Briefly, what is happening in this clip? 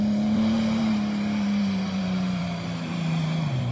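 Turbocharged International pulling tractor's diesel engine running flat out under load as it drags the sled, loud. Its pitch rises slightly.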